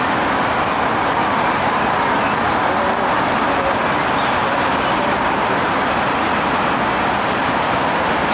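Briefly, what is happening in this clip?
Slovenian Railways class 715 diesel multiple unit running as it creeps slowly through the yard, heard as a steady, even rumble.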